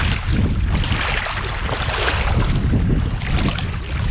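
Wind rumbling on the microphone over shallow sea water sloshing and lapping, in uneven swells.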